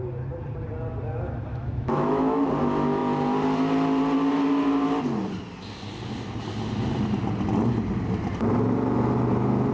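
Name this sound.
drag racing car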